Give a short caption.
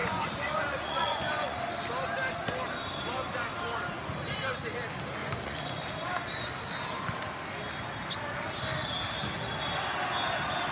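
Volleyball tournament ambience in a large hall: many overlapping voices of players and spectators talking and calling out, with balls being hit and bouncing on the courts. Short high-pitched tones come through now and then.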